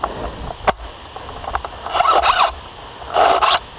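Airsoft gunfire in woodland: two sharp single snaps, then two louder, longer noisy bursts about two and three seconds in.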